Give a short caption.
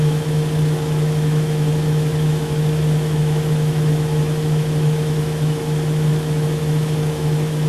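A steady low machine hum, unchanging throughout.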